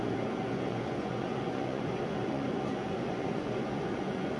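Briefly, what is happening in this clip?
Propane shop heater running with a loud, steady, even rushing noise.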